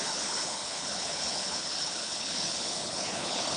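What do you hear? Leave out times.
Wren model jet turbine of a radio-controlled boat running with a steady high-pitched whine over a loud rushing exhaust noise.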